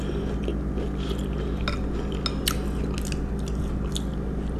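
Close-miked chewing of a chocolate chip cookie: scattered small crunches and wet mouth clicks, a few to the second, over a faint steady low hum.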